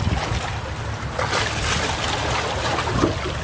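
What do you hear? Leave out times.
Calm sea waves washing onto a beach.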